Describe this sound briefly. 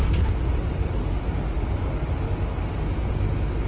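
Ride noise inside a Scania K320UB city bus with its Scania DC9 diesel engine: a steady low engine and road rumble heard from the passenger cabin.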